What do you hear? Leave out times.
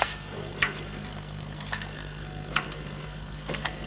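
Film overwrapping machine for cosmetic boxes running.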